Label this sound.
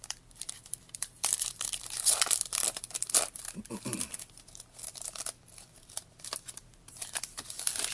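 card pack wrapper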